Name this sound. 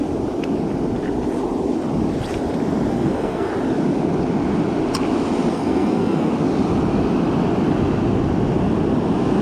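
surf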